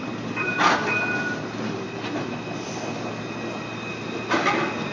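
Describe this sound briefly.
A low-floor C-class tram rolling in on street rails and slowing to a stop.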